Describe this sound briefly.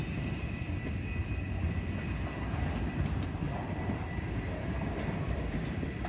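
CN train passing on the track.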